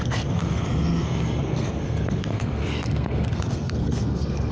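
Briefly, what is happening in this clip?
Handling noise from a phone's microphone rubbing and brushing against skin and clothing, over a steady low rumble, with scattered clicks.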